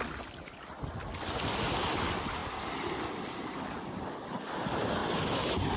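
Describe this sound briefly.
Small waves washing up on a sandy beach.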